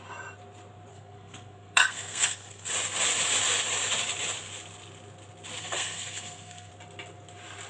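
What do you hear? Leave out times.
Spatula scraping and knocking against a plastic mixing bowl as butter cookie dough is stirred: a few sharp knocks.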